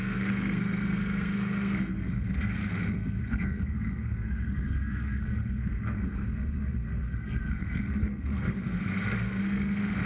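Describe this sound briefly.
Roller derby car's engine running hard close to the microphone, its pitch rising and falling as the driver accelerates and backs off around the track.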